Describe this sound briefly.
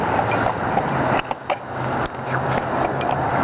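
Skateboard wheels rolling on a concrete sidewalk, with repeated sharp clacks of the board's tail popping and the deck hitting the ground during a trick attempt.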